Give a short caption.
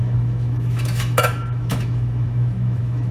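Clinks and knocks of stainless-steel milkshake cups and utensils being handled on a metal counter.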